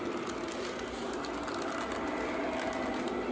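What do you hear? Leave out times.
Lionel O-gauge model trains running on three-rail track: a steady mechanical rumble of motors and wheels on metal rail, with scattered sharp clicks.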